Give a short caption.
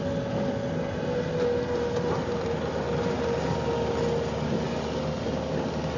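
2006 Bobcat T250 compact track loader working: its diesel engine runs steadily under throttle, with a steady whine whose pitch sags briefly now and then as the machine takes load. A few sharp clanks come early on.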